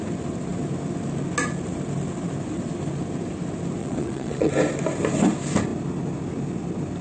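Dishes knocking while biryani is served out: a serving platter and serving spoon against a steel cooking pot. One sharp click comes a little under one and a half seconds in, then a cluster of knocks around four and a half seconds in, the loudest near the middle of that cluster. A low steady hum runs underneath.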